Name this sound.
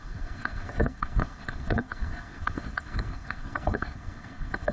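footsteps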